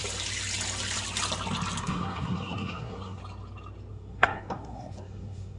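Water poured from a mug splashing into a stainless steel sink for about three and a half seconds, then tapering off. About four and a half seconds in, a single sharp clink rings out.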